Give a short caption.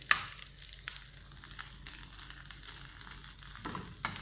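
Onion fried rice (sinangag) sizzling in a nonstick frying pan as a metal spoon stirs and scrapes it, with a couple of sharp clicks of the spoon on the pan.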